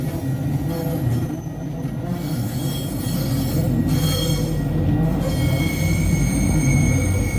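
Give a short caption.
Stainless-steel bilevel commuter coaches rolling past with a steady rumble of wheels on rail and high-pitched metallic squealing from the running gear.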